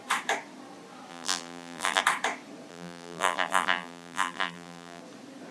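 Front-panel push buttons of a Mechanic MA-SD01 soldering station clicking as they are pressed to step the set temperature up and down: about a dozen short clicks in quick runs of two to four, stopping about four and a half seconds in.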